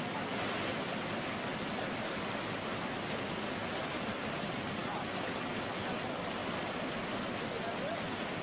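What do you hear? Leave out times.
A swollen, flooded river rushing: a loud, steady wash of water noise without a break.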